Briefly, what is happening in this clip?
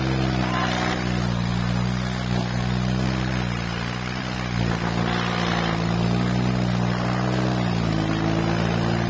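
New Holland 3630 tractor's diesel engine running hard under load, its note stepping up and down several times as it labours.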